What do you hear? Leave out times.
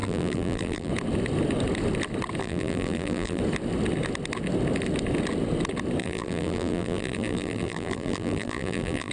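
Iceboat runners skating fast over clear lake ice: a loud, steady rumble and hiss with many small ticks running through it.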